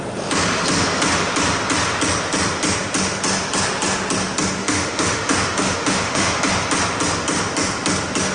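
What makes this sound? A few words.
hammer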